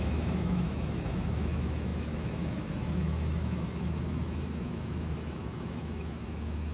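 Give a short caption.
SABALON 420 mL hair spray aerosol can held open, spraying continuously in a test of how long the spray lasts.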